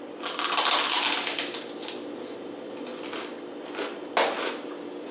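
Crunching of a toasted garlic-bread baguette crust being bitten and chewed: a dense crackle for about a second and a half, then a few softer crackles. A single sharp knock about four seconds in.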